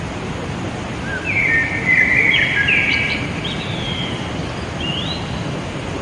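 A bird calling: a run of clear whistled notes with quick pitch glides about one and a half seconds in, lasting about two seconds, then one short rising whistle near the end, over a steady background hiss.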